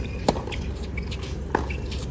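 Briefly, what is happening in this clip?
Tennis rally on a hard court.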